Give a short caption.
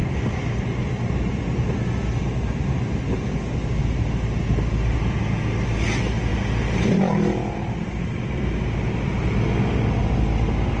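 Car cabin noise while driving on a wet road: the engine and tyres make a steady low hum.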